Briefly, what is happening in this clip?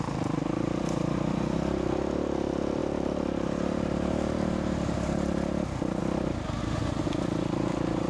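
Enduro dirt bike engine running steadily under way on a rough dirt track, heard close from the bike itself, its pitch shifting up and down with the throttle.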